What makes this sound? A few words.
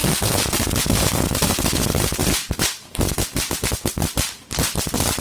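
firework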